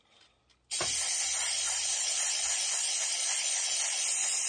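A loud, steady hiss that starts suddenly about a second in, out of near silence.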